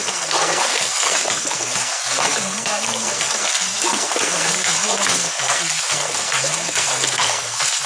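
Leaves and brush rustling and crackling as someone pushes through dense undergrowth, over a steady hiss and a thin high whine.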